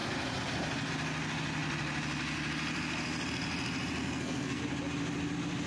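Diesel engine of a heavily loaded cargo truck running at low revs as it pulls slowly past at close range, a steady low engine note.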